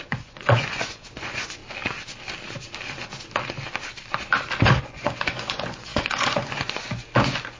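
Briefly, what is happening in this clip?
Hands crumbling and squeezing crisp chunks of damp-set gym chalk and cornstarch: an irregular run of soft crunches and crackles with sharp snaps here and there.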